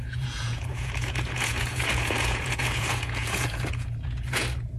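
Plastic packaging crinkling and rustling as it is handled and opened, in irregular bursts with one sharper crackle near the end.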